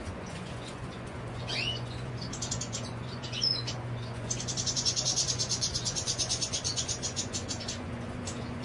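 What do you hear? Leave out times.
Caged European goldfinches twittering.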